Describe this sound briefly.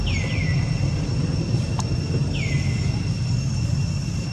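Outdoor ambience: a steady high-pitched insect drone.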